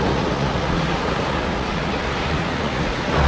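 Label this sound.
ocean waves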